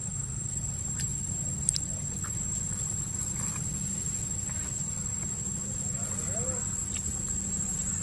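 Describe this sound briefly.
Insects trilling: one steady, thin, high tone with a low hum beneath. Scattered faint ticks of dry leaves being handled.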